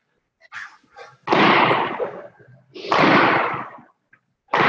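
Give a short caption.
A person working through jumping lunges, heard over a video-call microphone.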